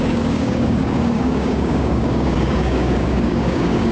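Road traffic passing: a vehicle engine droning low and steady, with a deep rumble that swells through the middle and eases near the end.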